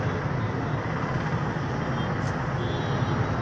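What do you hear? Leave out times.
Steady outdoor background din with a low rumble, with faint voices in it.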